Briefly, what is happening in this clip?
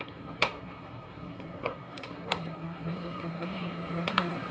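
Scattered sharp plastic clicks and taps as a hand works the hinged lid and inner parts of a plastic car armrest console.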